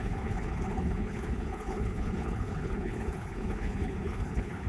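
A small fishing boat's motor idling, a steady low rumble.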